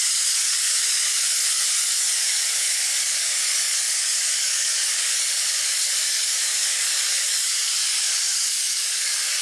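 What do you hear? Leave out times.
Class 01 steam locomotive letting off steam.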